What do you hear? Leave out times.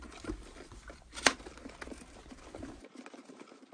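Bamboo sushi rolling mat rustling and clicking as hands roll and press a sushi roll on a wooden board. The sound comes in irregular bursts.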